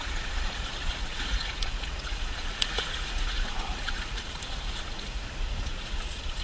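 Sea water surging and splashing against shore rocks, a steady fluctuating wash with a low rumble underneath. A single sharp click about two and a half seconds in.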